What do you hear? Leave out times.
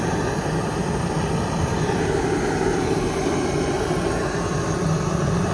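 Butane torch burning with a steady hiss as its jet flame plays on a pomegranate.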